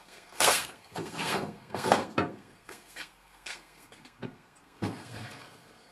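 Triumph TR7 boot lid being opened after about two years shut: a run of loud scraping and knocking noises for about two seconds, then a couple of sharp knocks.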